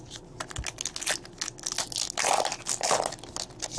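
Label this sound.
pack wrapper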